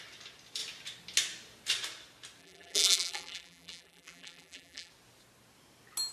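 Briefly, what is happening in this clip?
Irregular clicks, clacks and light metallic clinks as spring clamps and a plastic jig are worked against aluminium extrusions on a stone countertop.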